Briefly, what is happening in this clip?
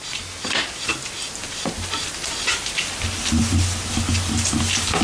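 Cloth wiping and rubbing along painted wooden banister spindles, in short scratchy strokes with sharp clicks and knocks.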